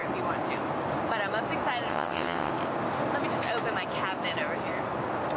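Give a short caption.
Steady airliner cabin noise, with short rustles and clicks of amenity-kit packaging being opened and handled.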